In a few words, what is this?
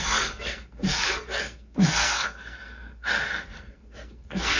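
breathing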